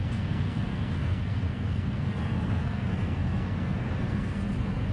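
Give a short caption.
Freight train of open coal wagons rolling past: a steady low rumble of steel wheels on rail.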